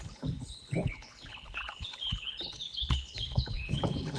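A songbird singing a run of high, clear whistled notes that jump from pitch to pitch. Under it are scattered low knocks and water noise from a canoe being paddled.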